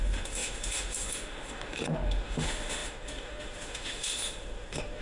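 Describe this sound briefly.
Raw shrimp being peeled and pulled apart by hand, close up: shell crackling and clicking in scattered small bursts.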